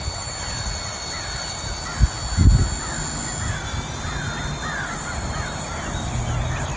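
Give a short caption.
Electric motor and propeller of an RC model airplane flying overhead.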